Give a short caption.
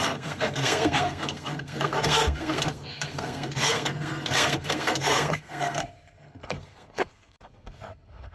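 Drain snake cable scraping and rattling as it is fed and turned inside a PVC kitchen waste pipe to clear a blockage, over a steady low hum.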